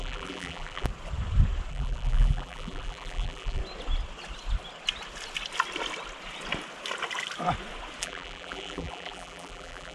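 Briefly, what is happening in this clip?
Wind buffeting the microphone in gusts, over the steady rush of a swollen river.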